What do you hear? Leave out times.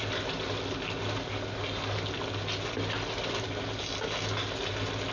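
Spaghetti in tomato sauce sizzling softly in a stainless steel frying pan, stirred and tossed with a wooden spatula, with occasional light knocks against the pan over a steady low hum.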